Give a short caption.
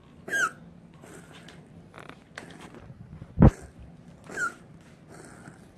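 Domestic cat coughing in a low crouch with the neck stretched out: a series of wheezing coughs with a high squeaky tone, four strong ones with fainter breaths between.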